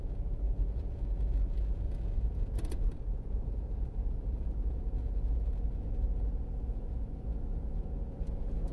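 Two-wheel-drive van driving on a snow-covered road, heard from inside the cab: a steady low rumble of engine and tyres with a faint hum, and one brief click about two and a half seconds in.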